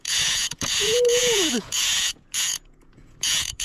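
Fly reel's click-and-pawl drag buzzing in uneven bursts, stopping and starting, as a large hooked trout pulls line off the spool.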